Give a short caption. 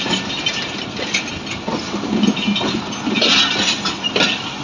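Pakistan Railways passenger coaches rolling past, their wheels clacking over rail joints with irregular metallic knocks through the train, over a steady rumble.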